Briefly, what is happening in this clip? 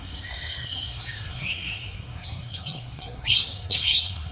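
High-pitched animal calls: whistled notes gliding down in pitch.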